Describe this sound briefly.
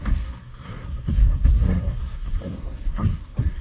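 Water lapping and knocking against the hull of a small boat drifting on calm sea, with a low, uneven rumble of wind on the microphone.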